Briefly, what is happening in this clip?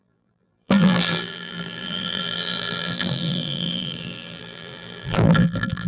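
Estes D12-3 black-powder model rocket motor heard from a camera riding on the rocket.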